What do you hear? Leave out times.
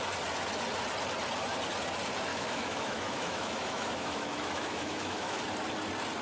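Drag cars' engines idling, a steady loud mechanical running.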